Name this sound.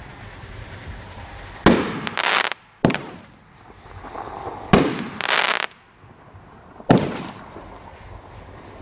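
firework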